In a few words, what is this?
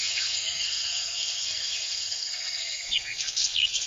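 birds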